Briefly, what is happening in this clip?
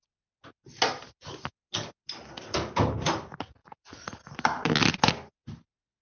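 Handling noise of a phone being moved and set down: a run of knocks, bumps and clatters.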